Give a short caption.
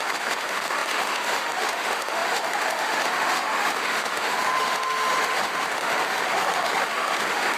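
A large theatre audience and cast applauding steadily, a dense, continuous clapping.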